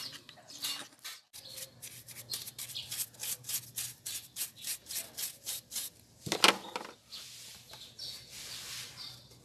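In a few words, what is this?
spray bottle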